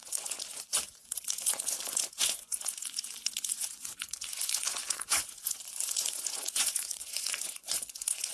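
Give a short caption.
Clear slime packed with clear and brightly coloured beads being squeezed and kneaded by hand, giving a dense crunchy crackling and clicking that comes in waves with short pauses.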